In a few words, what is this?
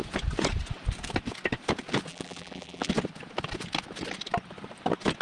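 metal clanking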